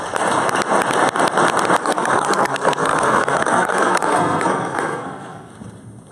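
Audience applauding, many hands clapping at once, dying away about four and a half to five and a half seconds in.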